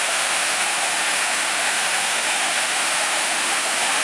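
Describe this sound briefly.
Many vertical water jets of a large fountain falling back into its basin: a steady rush of splashing water.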